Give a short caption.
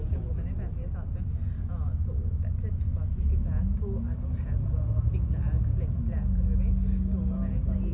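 Bus engine and road rumble heard from inside the moving bus.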